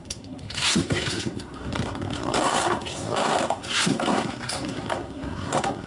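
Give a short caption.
Beyblade spinning tops in a clear plastic stadium: a single click.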